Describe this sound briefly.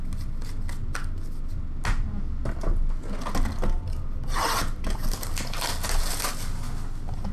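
Hockey card pack wrappers being torn open and crinkled while cards are handled, in several irregular bursts of tearing and rustling with small clicks between them.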